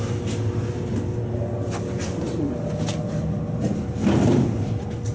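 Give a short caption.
A steady hum runs throughout, with a few hollow clunks and knocks.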